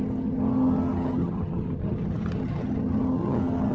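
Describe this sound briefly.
ATV engine running under way, revving up and down again and again.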